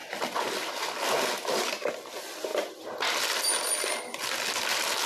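A cardboard box being opened and a plastic mailer bag pulled out and handled: irregular crinkling and rustling of plastic and cardboard, with small clicks and a sharp knock about three seconds in.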